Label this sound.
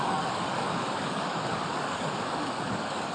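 audience applause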